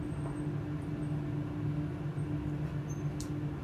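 Steady low hum inside a Schindler 7000 double-deck elevator car, held at a floor while the other deck serves another floor, with a single sharp click shortly before the end.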